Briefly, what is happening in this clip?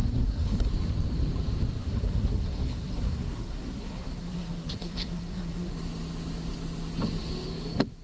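Car road and engine noise heard from inside the cabin while driving, a steady low rumble.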